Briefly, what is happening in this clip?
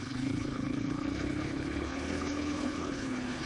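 Dirt bike engine running under throttle while riding, its pitch rising and falling with the throttle.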